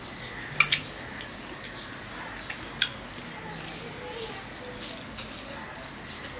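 Eating by hand: fingers mixing rice and mutton curry on a steel plate, with sharp wet clicks and smacks of chewing, a quick double click about a second in and another single one about halfway.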